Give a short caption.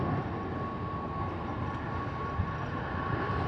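Mumbai suburban local electric train running at speed: a steady rumble of wheels on the rails with a steady high whine, heard from the coach's open doorway.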